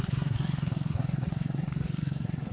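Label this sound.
vehicle engine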